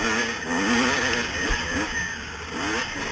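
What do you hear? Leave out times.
Yamaha YZ250 two-stroke dirt bike engine revving up and falling back again and again while riding a trail. A few sharp knocks cut through it.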